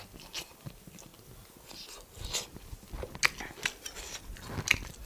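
A person chewing and biting cooked meat close to a clip-on microphone: irregular mouth smacks and clicks.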